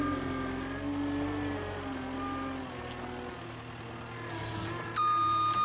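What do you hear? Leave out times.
Caterpillar 259D compact track loader working, its diesel engine rising and falling in speed. Three spells of short, evenly spaced backup-alarm beeps come as it reverses.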